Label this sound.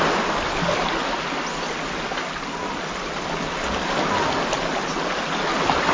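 waves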